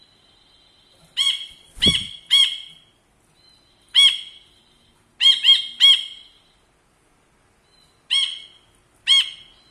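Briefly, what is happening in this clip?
Caged brinji kelabu bulbul calling.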